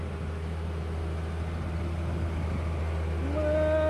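Flatbed truck's diesel engine pulling uphill under the load of a backhoe loader: a steady low drone that grows louder as the truck nears. Near the end a held, pitched tone joins in.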